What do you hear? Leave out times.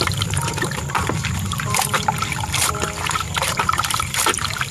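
Raw octopus being squeezed and kneaded by hand in water in a plastic colander: irregular wet squelches, sloshing and splashes, with water trickling through the colander.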